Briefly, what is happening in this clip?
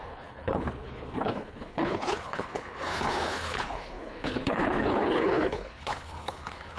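Skateboard wheels rolling over concrete, broken by many sharp clacks of tails popping and boards landing.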